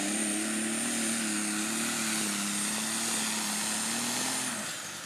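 Turbocharged engine of a John Deere 7830 light super stock pulling tractor running flat out under load while it drags the sled, with a steady high turbo whine over it. Near the end the engine comes off the throttle and the whine falls away in a downward glide.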